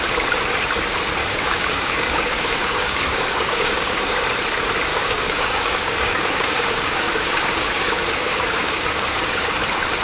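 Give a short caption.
Small mountain stream running, a steady, unbroken rush and babble of water.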